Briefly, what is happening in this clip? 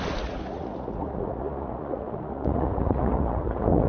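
Whitewater rushing through river rapids, a dull, muffled rush with wind buffeting the microphone.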